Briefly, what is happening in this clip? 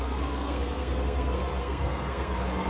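Electric multiple-unit train pulling out of the station, its cars rolling past close by at low speed with a steady rumble of wheels and motors.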